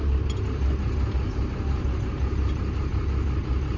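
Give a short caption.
Converted school bus's engine running, heard from inside the cabin while the bus drives, as a loud low rumble.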